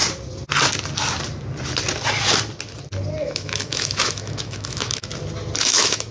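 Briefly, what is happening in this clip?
Clear plastic packaging crinkling and rustling in quick, irregular crackles as a fabric diary is slid out of its cardboard box and unwrapped.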